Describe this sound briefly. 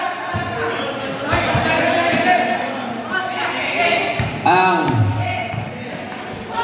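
A basketball being dribbled and bouncing on a hard outdoor court during live play, under the shouts and chatter of players and spectators.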